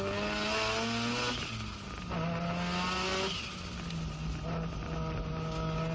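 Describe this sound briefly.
FD3S Mazda RX-7 race car's engine heard from inside the stripped cockpit under hard acceleration. Its pitch climbs through each gear and drops sharply at each of several gear changes.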